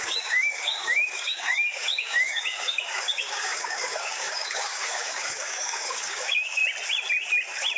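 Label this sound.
birds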